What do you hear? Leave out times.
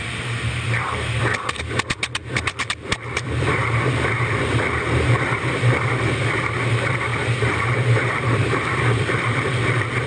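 Car wash running: a steady rush of noise over a low hum.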